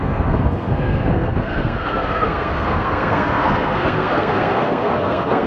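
Kawasaki T-4 jet trainers flying in formation, with a steady, loud jet engine noise. A whine within it falls in pitch through the middle as the jets pass.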